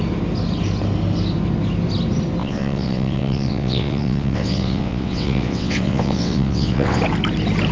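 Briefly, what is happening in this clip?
Small birds chirping over and over over a faint steady low hum.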